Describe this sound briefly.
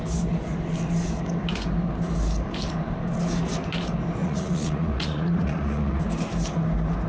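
Hands handling and counting polymer banknotes and a clear plastic binder pouch: irregular crinkles, flicks and clicks of the notes and plastic, over a steady low hum.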